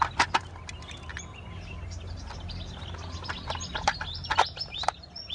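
Hard plastic toy car parts clicking and knocking as a clear plastic body shell is handled and fitted onto the gear chassis, sharpest about half a second in. Small birds chirp in short, high calls throughout, most often in the second half.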